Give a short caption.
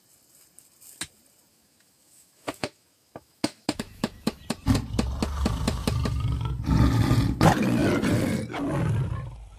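A few scattered sharp clicks.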